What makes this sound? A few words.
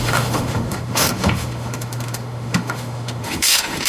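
ratchet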